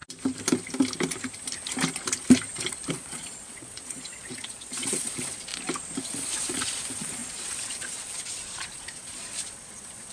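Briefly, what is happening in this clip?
Handling noise from casting a float rod in swamp grass.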